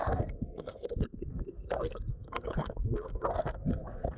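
Water sloshing and gurgling against a camera held half-submerged at the surface, with irregular splashes as someone wades through shallow water.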